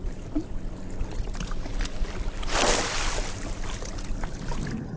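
Idling watercraft engine with wind rumbling on the microphone, and a short rush of hiss around the middle.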